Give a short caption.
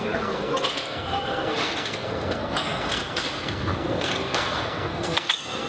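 Gym weights clanking and clinking at irregular intervals, metal striking metal, over a steady background of voices.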